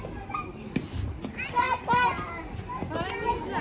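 Young children's voices at a playground: a few short, high calls and chatter in the middle, fairly faint, with a few light taps.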